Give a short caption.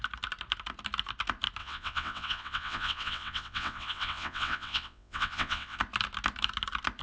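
Steady fast typing on a Keychron K14 mechanical keyboard with Keychron Mechanical Red linear switches: a dense run of keystroke clacks, broken by a few brief pauses.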